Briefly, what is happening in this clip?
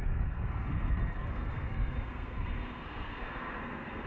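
McDonnell Douglas MD-80-series jet airliner on landing approach, its rear-mounted turbofan engines running with a steady rumble.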